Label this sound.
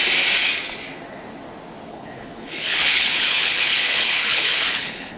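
gear motor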